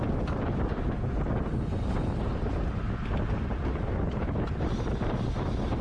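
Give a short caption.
Wind rushing over the microphone of a camera carried on a racing bicycle at speed, a steady loud buffeting, with scattered light clicks.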